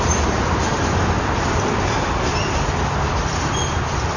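Freight cars rolling past on the rails: a steady noise of steel wheels on track, with no distinct beat of wheel clicks.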